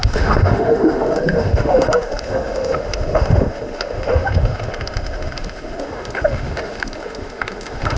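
Muffled sea water sloshing and gurgling, heard from under the surface, with irregular low thumps and scattered small clicks.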